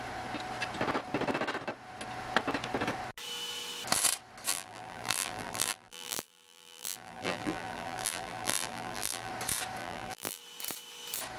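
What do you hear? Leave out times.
MIG welder welding steel: the arc's steady crackling in several runs broken by short pauses.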